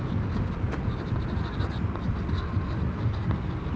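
Chalk writing on a chalkboard: a run of short, irregular scratching and tapping strokes as words are written, over a steady low background hum.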